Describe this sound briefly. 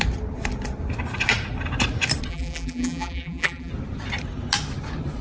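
Small, sharp metallic clicks and taps at irregular intervals from a metal eyeglass frame being handled by hand, its temple arm and hinge knocking as they are fitted together. A low steady hum runs underneath.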